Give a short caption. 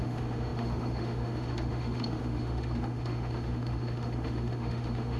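Atlas metal lathe running in back gear while a 3/32-inch parting blade cuts steadily into a bar of 4140 steel: an even machine hum with a thin high whine and faint fine ticks. The cut runs smoothly without chatter, the result of freshly re-shimmed babbitt headstock bearings.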